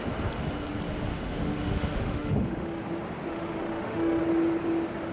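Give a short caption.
Jet airliner engines heard at an airport: a low rumble with wind buffeting the microphone.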